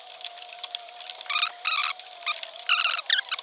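A 21 mm flare-nut flex wrench is turning a ball joint nut loose a little at a time, making light metal clicks. Two short bursts of squeaky chirps come about one and a half and three seconds in.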